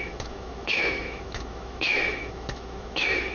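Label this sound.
microphone tapping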